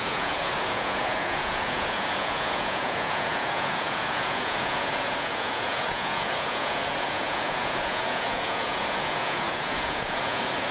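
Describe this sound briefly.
Vacuum cleaner running steadily, an even, loud rushing of motor and suction, with a few faint knocks.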